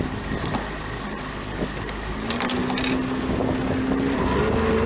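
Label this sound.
boat motor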